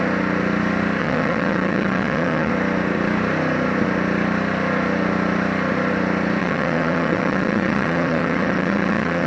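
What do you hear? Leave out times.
Gas pressure washer's small engine running steadily under load, with the hiss of the water jet on the deck boards.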